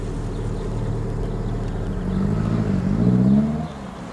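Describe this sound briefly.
Car engine running steadily.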